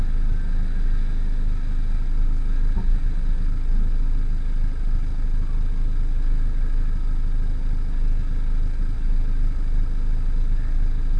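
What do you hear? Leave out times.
Lotus sports car with a Milltek exhaust idling at the tailpipes: a steady low rumble.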